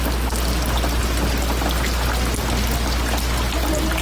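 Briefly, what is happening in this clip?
Steady rain falling with many small drips and ticks, while domestic waterfowl call: scattered calls early on.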